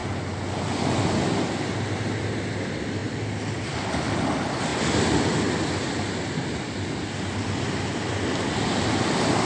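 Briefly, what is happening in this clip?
Small sea waves breaking and washing up a sandy beach.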